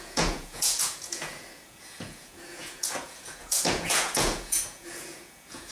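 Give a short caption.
Jump rope skipping on a wooden floor: the thin cable rope slapping the floor and sneakers landing, in short runs of sharp slaps with quieter pauses between.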